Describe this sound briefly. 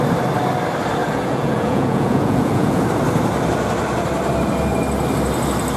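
ScotRail Class 153 diesel railcar, coupled to a further Sprinter unit, approaching and running past along the platform.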